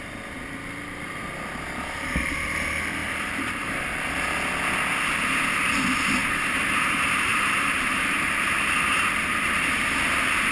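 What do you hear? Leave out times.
KTM 990 Adventure's V-twin engine running under way on a dirt track, mixed with wind and riding noise.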